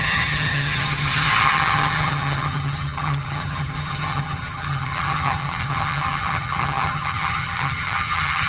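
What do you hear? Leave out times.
Single-engine propeller plane's engine and propeller droning, with wind rushing over a wing-mounted camera, through landing and rollout on a grass airstrip.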